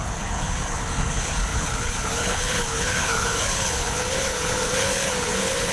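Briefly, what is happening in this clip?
Wind rumbling on the microphone.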